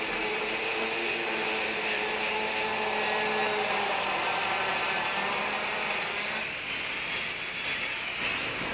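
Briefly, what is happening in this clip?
Handheld electric power tool running on a wooden board, its motor whine steady with pitch dipping and rising as it is worked.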